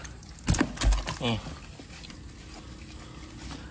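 Wet fish being shifted by hand in a plastic tub: one sharp slap-like knock a little under a second in, then a brief dull thump, and little else.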